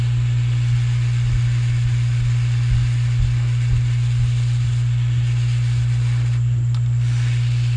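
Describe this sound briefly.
Hot-air heat gun running steadily, a constant low hum with a rush of blown air, as it shrinks heat-shrink tubing over a capacitor's soldered wire joints.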